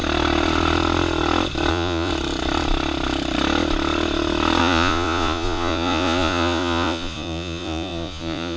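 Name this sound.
motorcycle engine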